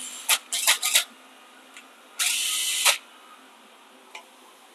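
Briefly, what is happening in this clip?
A quick run of clicks and knocks from a handheld power tool being handled.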